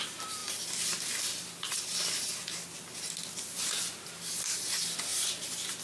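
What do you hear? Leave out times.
A sheet of paper being folded by hand: faint, scattered rustling and crinkling as the paper is moved and its creases pressed flat.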